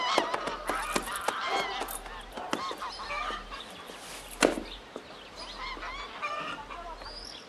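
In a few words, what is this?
goose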